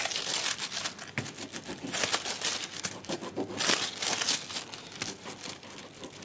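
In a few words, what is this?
metal foil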